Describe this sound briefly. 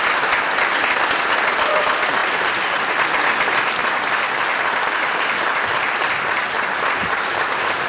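Audience applauding steadily, many hands clapping at once.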